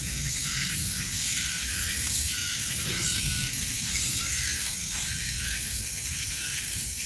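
A chorus of many cicadas singing at once: a dense, steady high-pitched buzz.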